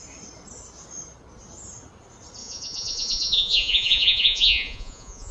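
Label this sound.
bird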